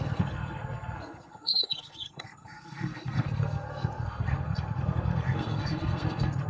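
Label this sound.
motorcycle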